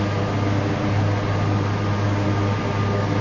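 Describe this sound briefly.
Eurocopter AS332 Super Puma (VH-34) helicopter running on the ground before takeoff, rotor turning. Its twin turboshaft engines and main rotor make a steady low hum with a constant whine above it.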